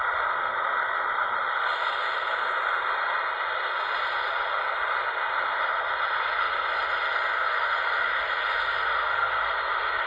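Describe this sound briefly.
Steady rushing roar of an Airbus A330's jet engines on landing approach, even in level throughout, with a faint thin whine riding on it.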